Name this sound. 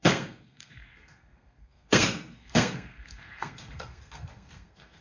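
gunshot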